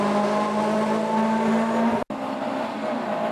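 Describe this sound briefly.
Renault Clio rally cars cornering hard one after another, their engines revving up and down through gear changes, with some tyre squeal.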